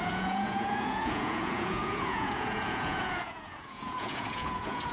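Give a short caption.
Automated side-loading garbage truck, a 2010 DaDee Scorpion, running with a steady high whine, with a few short air-brake hisses.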